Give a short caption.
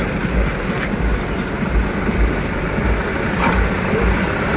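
Light truck engine running as the truck rolls slowly past at low speed, with irregular low thumps underneath.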